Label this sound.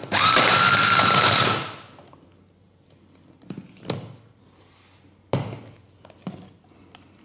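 food chopper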